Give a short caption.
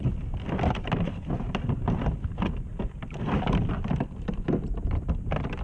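Irregular splashing and sloshing of water at a kayak's side.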